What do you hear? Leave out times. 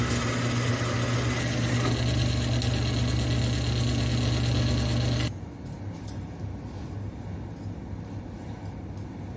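Horizontal metal-cutting bandsaw running steadily with its coolant flowing, the blade cutting through steel pipe with a steady motor hum.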